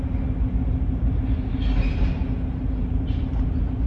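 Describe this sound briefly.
CSX mixed freight train of tank cars rolling past over a grade crossing.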